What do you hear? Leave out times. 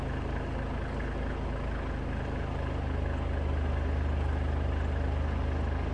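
A vehicle's engine running steadily at low revs, the car creeping along in reverse.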